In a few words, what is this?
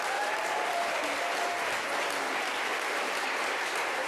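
applause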